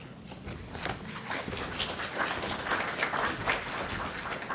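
Audience applauding, dense irregular clapping that builds up over the first second.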